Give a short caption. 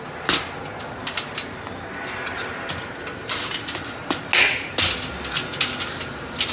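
Kitchen knife scoring the flesh of a raw butternut squash half: irregular sharp clicks and snaps as the blade cuts in.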